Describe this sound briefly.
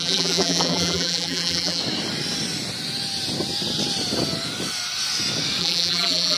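Corded electric hand drill running continuously with a high whine, its pitch wavering up and down as the bit is pressed into the work.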